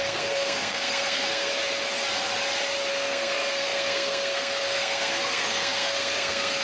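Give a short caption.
Philips Universe FC9004 bagged vacuum cleaner's 1700 W motor running steadily with a whine and a rush of air.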